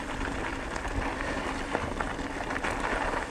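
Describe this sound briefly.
Mountain bike rolling over a gravel desert trail: tyres crunching on loose stones and the bike rattling over bumps, with many small knocks.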